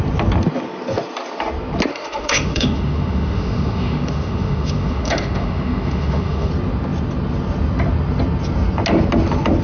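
Hex key working the clamp screws of a piercing valve on a copper refrigerator line: a few sharp metal clicks and taps, a pair about two and a half seconds in and a louder pair near the end, over a steady low hum.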